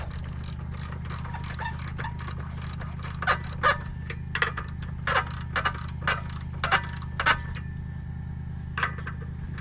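Socket wrench ratcheting in irregular runs of sharp clicks as a chain nut on an Andersen No Sway weight-distribution hitch is tightened, over a steady low hum.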